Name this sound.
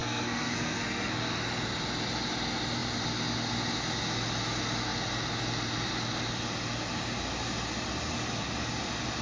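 truck engine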